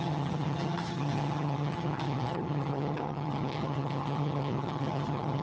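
Steady low hum of bakery machinery running, with a few light knocks as the plastic dough tub is handled and the dough is turned out onto the table.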